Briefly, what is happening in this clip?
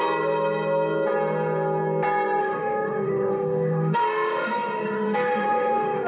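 Swinging church bells of a four-bell peal cast by the Causard foundry of Colmar, tuned F, A-flat, B-flat and C, ringing together close up inside the belfry.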